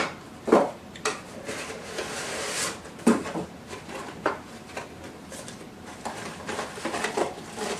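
Handling noise from a GoPro camera and its packaging being taken out and turned over in the hands: irregular sharp clicks and knocks, the loudest right at the start and about half a second in, with a rustle around one and a half to two and a half seconds in.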